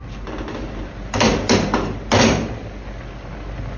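Glass lid taken off a metal cooking pot: three sharp clinks and knocks over about a second near the middle, over the steady low bubbling of the pot at a rolling boil.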